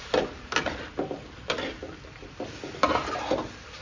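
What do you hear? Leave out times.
Metal spatula scraping and turning pork ribs in a metal wok, with light sizzling underneath as the sauce cooks down.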